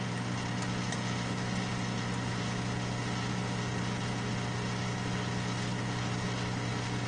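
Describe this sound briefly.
Microwave oven running with a steady electrical hum, with a few faint clicks from the steel Slinky inside sparking.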